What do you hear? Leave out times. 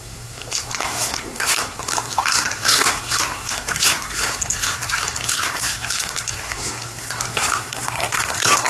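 A dog crunching and chewing dry, crisp spiral fried pasta snacks: rapid crunches and bites throughout.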